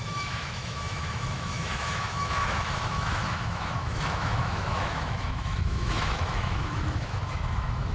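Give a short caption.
Jet airliner engines whining.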